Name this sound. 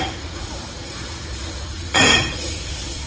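clinking objects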